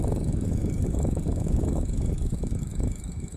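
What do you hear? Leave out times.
Small antique electric desk fan running at speed, its blade's air blowing straight onto the microphone as a loud, uneven low rumble over the steady sound of the motor.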